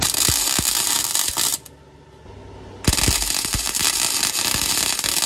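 Harbor Freight 125 flux-core wire welder's arc crackling as the muffler is welded to the exhaust pipe: one bead of about a second and a half, a pause of just over a second, then a steady crackle again from about two and a half seconds in.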